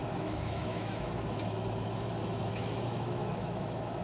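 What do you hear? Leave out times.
Cat tracked forestry harvester running steadily, its diesel engine and hydraulics working as the boom swings the harvester head.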